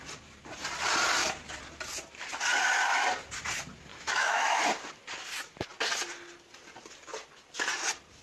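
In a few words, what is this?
plastering trowel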